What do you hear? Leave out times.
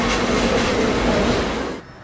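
Metre-gauge electric locomotive and its passenger coaches running past close by, the wheels and running gear loud over the rails, with a steady whine from the locomotive.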